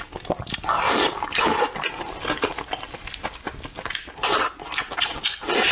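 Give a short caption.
Close-miked eating sounds: wet chewing, lip smacking and slurping as pieces of spicy seafood in chili oil are bitten off skewers, with several louder bursts.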